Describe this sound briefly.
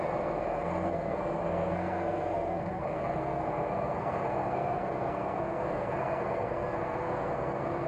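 Off-road vehicle engine running steadily through a muddy tow-out of a stuck GAZ-66 truck.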